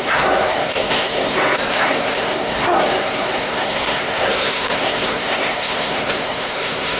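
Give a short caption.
Strips of plastic-bag yarn (plarn) rustling and crinkling as hands loosen a knot and work the loops even. The crinkles come irregularly.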